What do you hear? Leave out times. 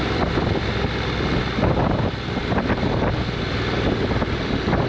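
Honda NC750X's parallel-twin engine running steadily while the motorcycle is ridden, with wind rushing over the microphone.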